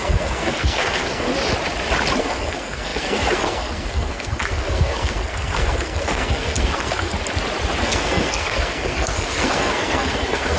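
Wind buffeting the microphone over lake water lapping against a wooden dock, with scattered light knocks of footsteps on the dock boards.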